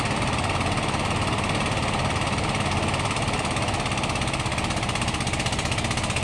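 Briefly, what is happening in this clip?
Engine-driven rice thresher running steadily while cut rice stalks are fed into it. Its engine and threshing drum make a loud, constant mechanical noise that does not let up.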